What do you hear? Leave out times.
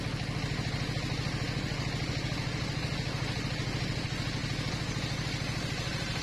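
Engine driving a table-mounted circular saw runs steadily with a fast, even pulse.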